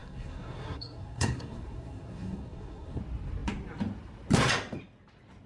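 Metal ratchet buckle of a polyester-webbing tie-down strap clacking as it is worked by hand, a handful of separate clacks about a second apart with one loud, sharp clack about four seconds in.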